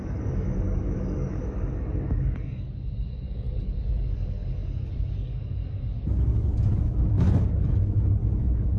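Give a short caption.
Steady low rumble of a van's engine and tyres on the road, heard from inside the cabin.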